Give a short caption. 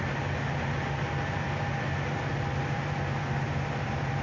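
Cabin noise of a Stagecoach Gold bus on the move: a steady low engine drone with road and tyre noise at an even speed.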